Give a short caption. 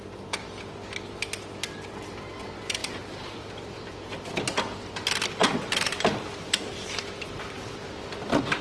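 Ratchet wrench and metal tools clicking and clanking irregularly as bolts on an engine mounting bracket are worked loose.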